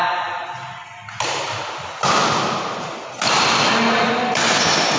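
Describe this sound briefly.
Badminton rally.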